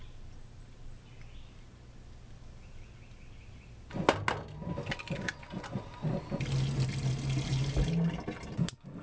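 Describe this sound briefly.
Breakfast cooking on a gas stove.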